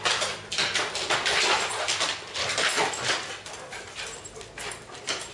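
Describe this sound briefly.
Dogs playing rough.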